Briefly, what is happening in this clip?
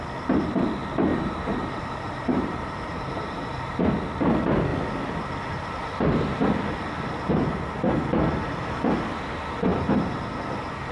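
Aerial firework shells bursting.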